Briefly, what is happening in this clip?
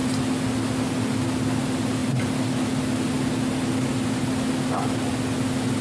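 Kamisori straight razor scraping through about a week of neck stubble.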